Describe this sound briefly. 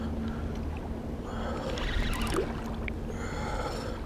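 A steady low rumble of outdoor background noise.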